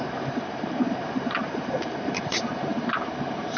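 Four short, sharp clicks of playing cards being handled as the next card is pulled from the deck, the loudest about two and a half seconds in.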